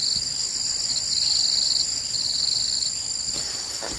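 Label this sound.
insects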